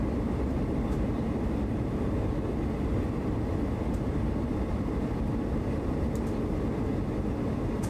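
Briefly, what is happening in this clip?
Steady cabin noise inside an Airbus A320-232 descending on approach, heard from a window seat beside its IAE V2527-A5 turbofan engine: the engine running and air rushing past the fuselage as an even, deep roar. A few faint ticks sound now and then.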